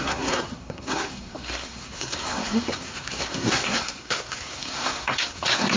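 Zipper on a nylon tactical backpack being run to open the main compartment, in several pulls, with the canvas flap rustling and gear shifting inside.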